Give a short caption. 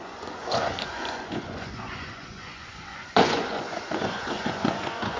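Skateboard wheels rolling down a wooden ramp.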